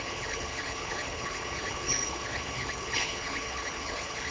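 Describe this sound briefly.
Creality Ender 3 3D printer running mid-print: a steady whir of its fans and stepper motors.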